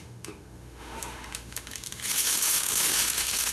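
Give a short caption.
Scattered scrapes and taps of a spatula scooping squash filling from a glass bowl.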